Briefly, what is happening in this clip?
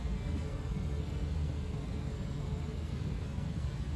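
Interior of a CTA 5000-series rapid-transit car under way: a steady rumble of wheels on rail and running noise.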